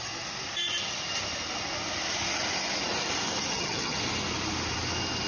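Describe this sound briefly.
Road traffic: motorcycles and a small car passing.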